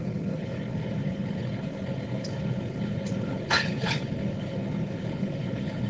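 A spoon clinking against the cooking pot, twice in quick succession about three and a half seconds in, with a few lighter ticks around it, over a steady low hum.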